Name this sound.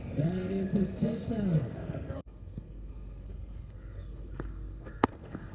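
cricket bat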